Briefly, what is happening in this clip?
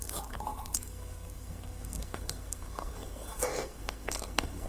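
Close-miked eating sounds of soft durian-cream crepe being bitten and chewed.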